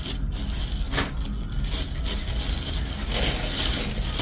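Garments and their packaging being handled: rustling and crinkling, with a sharp crackle about a second in and denser crinkling in the second half.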